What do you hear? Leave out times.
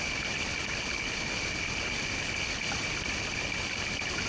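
Shallow creek water babbling and trickling over rocks, a steady wash with many small splashy ticks.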